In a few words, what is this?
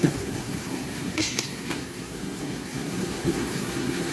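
electric drill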